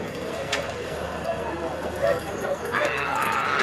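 Hoofbeats of pairs of light draught horses, working forest horses, trotting on a dirt track as they are led past, under the chatter of a crowd of spectators that grows louder near the end.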